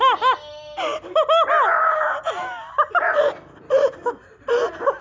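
A dog giving quick, high-pitched barks and yips, mixed with a person's laughter.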